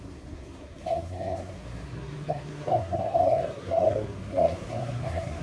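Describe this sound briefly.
Caged colour-mutation spotted doves (tekukur) cooing: short arched coos in several runs.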